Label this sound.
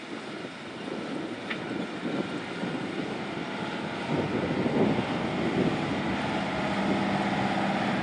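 tractor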